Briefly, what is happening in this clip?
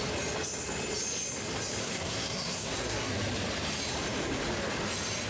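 BNSF diesel locomotive's Nathan K5HL five-chime air horn sounding the crossing signal.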